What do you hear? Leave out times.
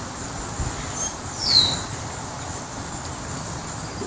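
A faint, steady, high-pitched insect drone.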